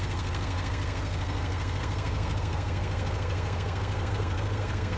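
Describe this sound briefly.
1969 Porsche 912's air-cooled flat-four engine idling steadily.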